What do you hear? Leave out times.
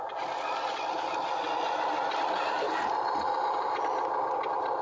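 Radio-controlled Huina toy dump truck's electric drive whining steadily as it drives over sand.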